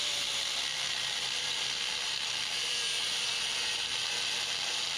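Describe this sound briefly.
Corded angle grinder with an abrasive cutoff wheel cutting through 3/4-inch steel threaded rod.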